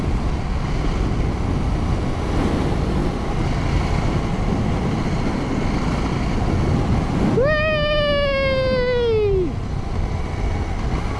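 Wind rushing over the microphone with road noise from a motorcycle riding at speed, a loud steady rush. About seven seconds in, a pitched tone comes in and slides slowly down for about two seconds before dropping away.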